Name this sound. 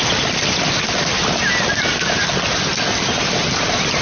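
rain ambience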